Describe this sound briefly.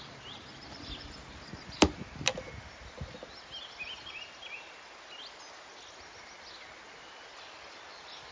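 An axe splitting firewood logs into kindling.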